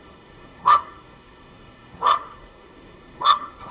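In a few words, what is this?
goose call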